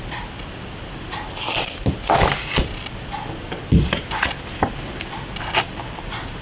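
Plastic sheet protectors holding coloring pages crackling and rustling as a page is lifted and turned, then a low thump about three and a half seconds in as the next one is laid down, with a few light clicks after.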